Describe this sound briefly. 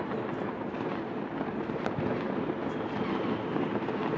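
Many fireworks and firecrackers going off at once: a continuous rumbling wash of bangs with frequent sharp cracks.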